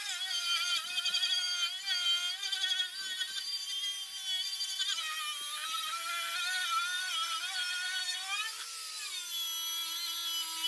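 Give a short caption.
Angle grinder with a wire cup brush running against rusty metal, scouring off the rust; its motor whine wavers in pitch as the brush is pressed and eased.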